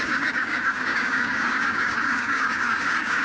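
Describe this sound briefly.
A large flock of domestic ducks quacking continuously, a dense chorus of many birds at once.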